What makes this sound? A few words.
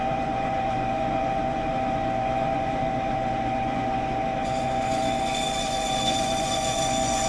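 bandsaw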